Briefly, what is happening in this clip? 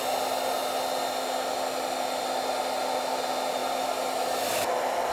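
Handheld hair dryer blowing steadily to dry water-based acrylic paint on a wooden lure.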